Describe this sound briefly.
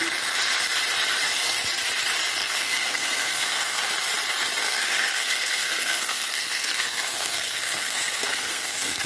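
Cubed pumpkin sizzling in hot mustard oil in a karahi.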